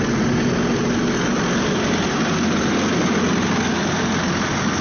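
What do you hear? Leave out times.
CAT diesel engine of a Challenger SP115B self-propelled swather running steadily, heard close to the open engine compartment.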